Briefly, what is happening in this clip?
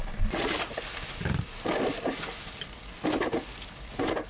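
Metal spoon scooping cooked rice out of a rice cooker's inner pot and onto a plate: a string of short, irregularly spaced scrapes and soft knocks.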